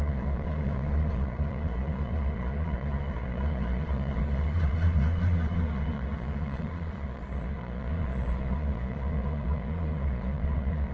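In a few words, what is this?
diesel locomotive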